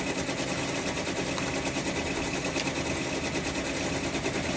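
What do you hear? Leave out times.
Embroidery machine running steadily.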